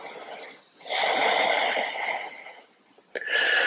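A yoga instructor's audible breathing, held in a standing pose: one long breath of about a second and a half, then a shorter one near the end.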